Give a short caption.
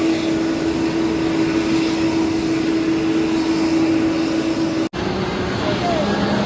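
Airbus A320 airliner jet engines running as the aircraft moves along the runway.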